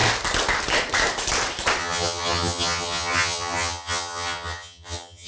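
Audience applause from a small group clapping, dying away about four and a half seconds in.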